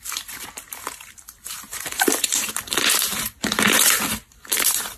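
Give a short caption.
White slime being stretched, poked and pressed by hand, giving rapid sticky clicks, pops and crackles.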